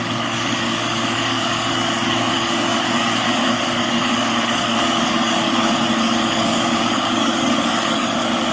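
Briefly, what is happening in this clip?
LiuGong motor grader's diesel engine running steadily as the grader works its blade through wet mud, growing gradually louder as it draws near.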